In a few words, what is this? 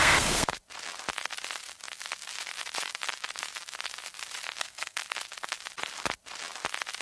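static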